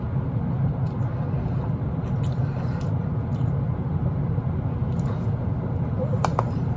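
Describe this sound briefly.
Eating sounds: a spoon scraping and clicking in a small plastic cup, with quiet chewing, over a steady low hum.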